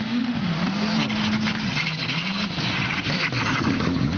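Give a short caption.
Škoda Fabia R5 rally car's 1.6-litre turbocharged four-cylinder engine on a gravel stage. The revs rise and fall several times through the gear changes as the car slides through a bend.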